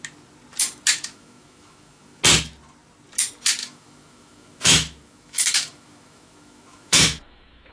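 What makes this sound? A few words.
airsoft revolver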